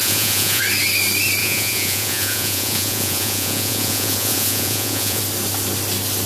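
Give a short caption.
Steady low mechanical hum with an even hiss over it, like a small motor running.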